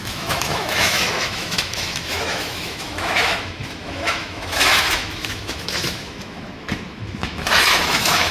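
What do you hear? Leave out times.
Excess marine-grade cast vinyl wrap being peeled by hand off a boat hull along a scored cut line, coming away in irregular noisy bursts with quieter pauses between.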